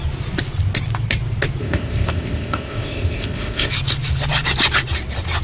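Small hammer knocking sharply on wood four times in quick succession, about three knocks a second, as a guinea fowl carcass is split into pieces. Then comes a short spell of scraping and rubbing on the board.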